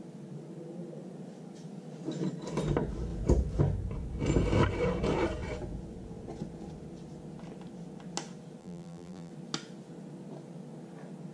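Handling noise: rubbing and scraping from about two to five and a half seconds in, over a steady low hum, then two sharp clicks.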